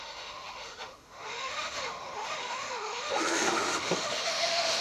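Electric motor and geared drivetrain of an RC scale crawler whining as the truck drives over a dirt trail, growing louder about three seconds in as it comes closer.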